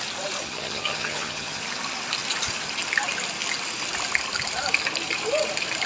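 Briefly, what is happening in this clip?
Floodwater trickling and lapping in a flooded street, a steady low wash of water.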